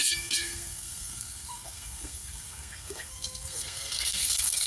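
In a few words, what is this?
frying oil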